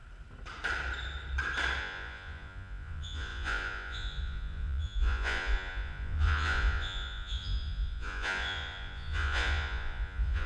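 Squash rally: the rubber ball smacked by rackets and off the court walls about once a second, each hit ringing briefly in the court, with short high squeaks of shoes on the wooden floor between hits over a steady low hum.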